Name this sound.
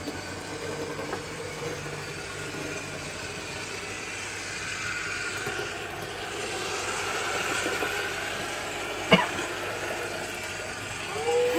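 model train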